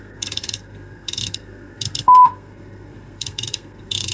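A multimeter's continuity beeper gives one short, steady, high beep about two seconds in, amid soft bursts of clicking from the Haefely PESD1600 ESD tester's rotary encoder being turned through its detents. The beep marks an encoder contact closing to ground on that pin.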